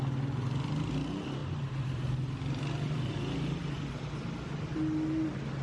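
A vehicle engine idling steadily, a low even drone that holds one pitch, with a brief higher tone about four and a half seconds in.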